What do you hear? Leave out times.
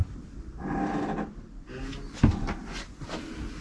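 Scattered knocks, bumps and rustles from someone moving through a small yacht cabin with a handheld camera, brushing past a fabric curtain.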